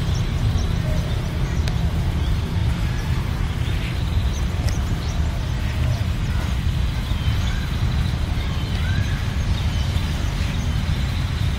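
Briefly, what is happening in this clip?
Wind buffeting a phone microphone: a steady low rumble, with faint bird chirps here and there.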